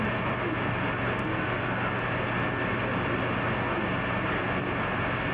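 Loud, steady static hiss from a computer microphone recording of a room with all sound sources turned off, with a faint steady hum running through it. The uploader takes it for over-the-air microwave communication.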